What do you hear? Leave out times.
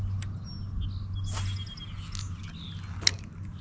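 Outdoor pond ambience.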